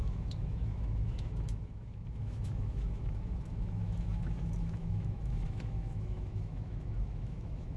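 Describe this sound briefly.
Jet airliner's cabin noise during the landing rollout, with the spoilers deployed.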